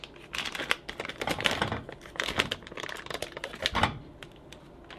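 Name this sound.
foil wrapper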